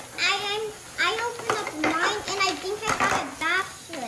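Children's voices talking, with a short clatter of small plastic toy pieces being handled about three seconds in.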